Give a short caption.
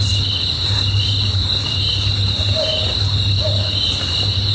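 Crickets chirring faintly at night: one steady high trill.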